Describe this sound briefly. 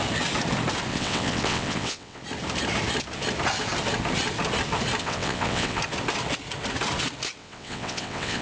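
T. Eaton 7 HP antique stationary gas engine running steadily with a continuous mechanical clatter.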